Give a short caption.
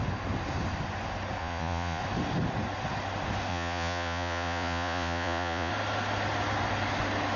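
Heavy diesel engine of a motor grader running steadily under load while its blade pushes deep snow.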